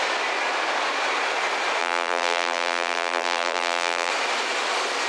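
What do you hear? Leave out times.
A JR East 200 series Shinkansen train running slowly past along the platform, making a steady rolling noise of wheels on rails that carries on evenly until its last car clears.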